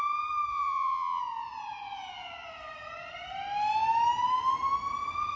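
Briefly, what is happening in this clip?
Emergency vehicle sirens, one after another, over traffic noise. First comes a short siren gliding up and down.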